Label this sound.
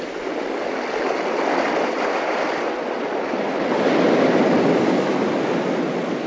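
ocean waves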